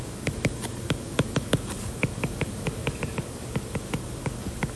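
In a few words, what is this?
stylus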